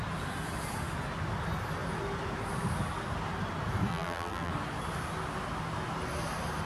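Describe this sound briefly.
Steady low rumble of vehicle engines running.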